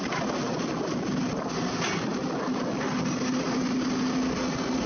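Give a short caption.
Sumitomo SH210 hydraulic excavator running as it digs and levels soil.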